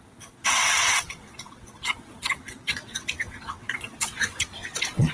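Gum being chewed loudly with the mouth open: a run of quick, irregular wet smacks and clicks, too loud for the person sitting next to it. About a second in there is a brief burst of hiss before the chewing starts.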